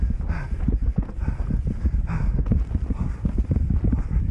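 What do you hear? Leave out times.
Mountain bike clattering at speed down a rough dirt trail: the chain, frame and wheels knock and rattle without a break over roots and bumps, over a steady low rumble.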